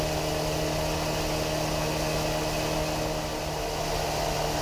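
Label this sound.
outboard motor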